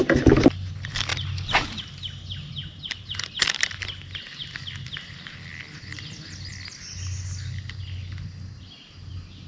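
A bird calling in a quick run of short, falling chirps, about four a second, lasting several seconds. At the start there is a brief, louder burst of knocks and rustling, with a few sharp clicks after it.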